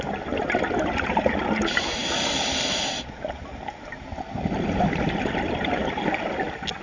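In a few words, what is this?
scuba regulator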